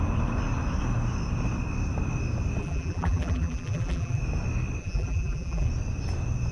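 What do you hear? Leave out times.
Crickets and other night insects trilling steadily in two constant high-pitched layers.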